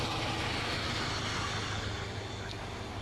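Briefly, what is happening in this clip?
SM42 diesel shunting locomotive running light past at speed, its diesel engine giving a steady low drone that grows quieter as it moves away.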